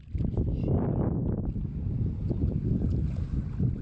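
Wind rumbling on the microphone, a steady low roar, mixed with water splashing and sloshing as hands scoop in a shallow sandy channel.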